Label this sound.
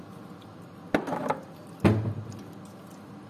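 kitchenware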